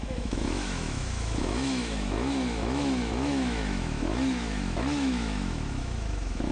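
KTM RC 390's single-cylinder engine, fitted with an aftermarket bend pipe, blipped repeatedly: about eight quick revs rising and falling over a steady idle. The exhaust runs loud now that the bend pipe is properly seated and no longer leaking air.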